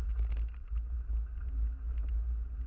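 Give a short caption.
Bicycle being ridden along a muddy woodland trail: a steady low wind rumble on the camera microphone, with frequent small knocks and rattles from the bike jolting over bumps.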